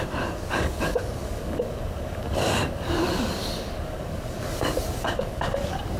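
A woman crying: uneven sobbing breaths with short, broken, pitched sobs scattered through, and one longer breath a little under two and a half seconds in.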